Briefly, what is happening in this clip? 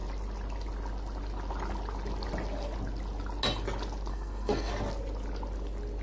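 Mutton gravy simmering and bubbling in a stainless steel pan over a steady low hum.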